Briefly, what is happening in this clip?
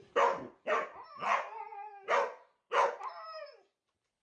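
A husky and a boxer puppy vocalising in play.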